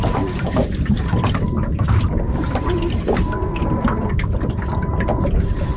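Small waves lapping and slapping irregularly against a small boat's hull, with a faint steady high whine running underneath.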